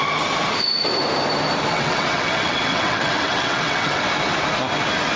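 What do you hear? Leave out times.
Open dual-shaft mixer running under test, with its high-speed disperser driving the batch: a loud, steady rushing noise with a faint high whine.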